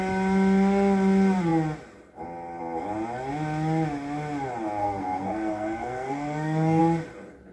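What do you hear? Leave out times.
Chainsaw revving in bursts.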